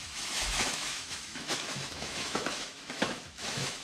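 Plastic air-cushion packing pillows crinkling and crackling as they are handled and lifted out of a cardboard box, in a dense run of sharp crackles.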